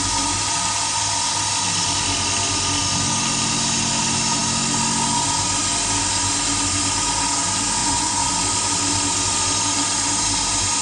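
Converted Titan TM20LV (G0704/BM20-type) CNC milling machine cutting billet aluminium with an end mill: a steady, high-pitched whine from the spindle and the cut, without a break.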